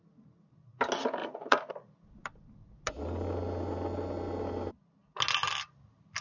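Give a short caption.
Close-up handling of metal lipstick tubes: a run of small clicks and taps with wiping from a wet wipe.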